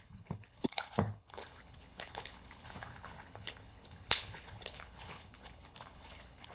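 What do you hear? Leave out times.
Slime being squeezed, stretched and poked by hand, making irregular wet clicks and pops.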